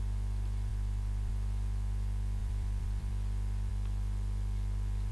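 Steady low electrical mains hum with a faint hiss underneath, unchanging throughout.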